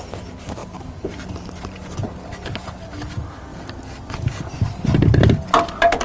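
Filter wrench being fitted around a metal-canister diesel fuel filter: faint scraping and handling, then a short burst of metal knocks and clatter about five seconds in.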